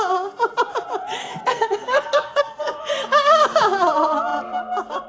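A woman laughing heartily in long, rippling bouts that fade away near the end.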